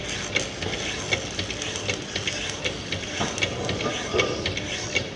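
Power hacksaw sawing through a thick steel bar, its blade frame stroking back and forth with an even, repeating clicking over a low machine hum.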